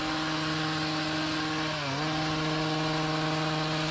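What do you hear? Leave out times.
Stihl HS56C two-stroke gas hedge trimmer running at high revs while cutting shrub foliage.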